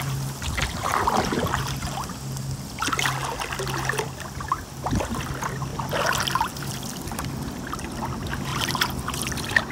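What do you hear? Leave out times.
Canoe paddling.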